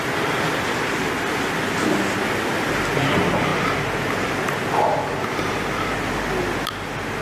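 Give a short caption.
Steady hiss of background noise, with a few faint, brief murmurs of voices.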